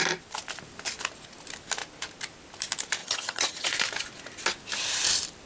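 Scissors snipping open a paper seed packet: a scatter of small clicks and paper crinkling. Near the end comes a short rustling hiss as zinnia seeds are shaken out of the packet onto a plastic plate.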